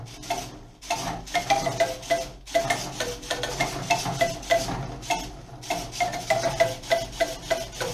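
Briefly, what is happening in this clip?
3D-printed mini marimba struck rapidly by a robot's float-tipped mallets, playing a quick run of short pitched notes over a constant noisy mechanical clatter from the robot's arms.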